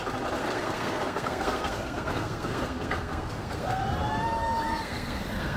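Small family roller coaster train running along its steel track, a steady rumble of wheels that builds as the train comes close. A high gliding tone rises over it about three and a half seconds in.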